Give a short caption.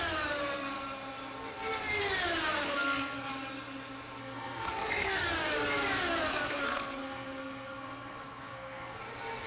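IndyCar race cars, naturally aspirated Honda V8s, passing at full racing speed.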